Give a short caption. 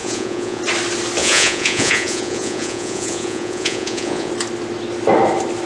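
Cut rose stems being handled and pushed into a block of floral foam: leaves rustle, and light clicks and taps are scattered through.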